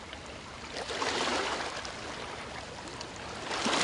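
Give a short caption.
Sea waves washing onto a sandy beach.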